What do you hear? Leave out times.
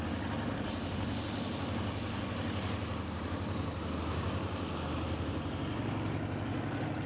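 Hitachi HID diesel-electric locomotive's engine running with a steady low drone as it hauls a passenger train past.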